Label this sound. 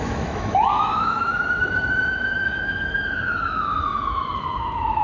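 siren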